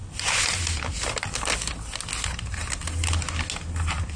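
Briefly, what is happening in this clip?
MRE flameless ration heater bag and its cardboard sleeve crinkling and rustling in the hands as the top of the bag is folded over, a scatter of small irregular crackles.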